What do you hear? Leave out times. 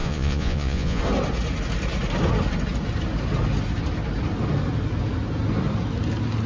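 Steady low rumble and noise heard inside a car's cabin.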